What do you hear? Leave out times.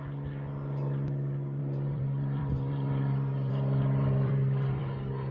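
Cessna 210M Centurion's six-cylinder Continental piston engine and propeller droning as the plane flies overhead.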